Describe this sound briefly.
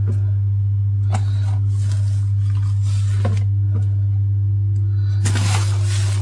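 Paper flour bag crinkling in several short bursts as flour is poured from it into a Thermomix mixing bowl, over a steady low hum.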